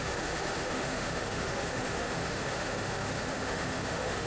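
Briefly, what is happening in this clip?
Mercedes-Benz CLK (W208) engine idling, a steady even hum.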